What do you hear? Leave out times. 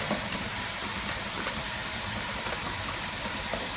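High-speed packing machine for 24/6 staples running: a steady mechanical hiss with a few light clicks from its moving parts.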